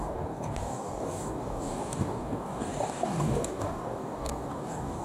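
Kayak drifting on a still canal: a faint steady rush of wind and water, with one sharp knock about a second in and a few lighter taps later.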